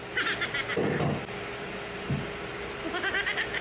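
A woman's wordless vocal reaction to downing a shot of liquor. There are short sounds in the first second, then a rapid pulsing cry near the end as she grimaces at the burn.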